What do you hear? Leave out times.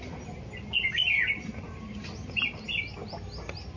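Birds chirping intermittently outdoors: short, high chirps and calls scattered through.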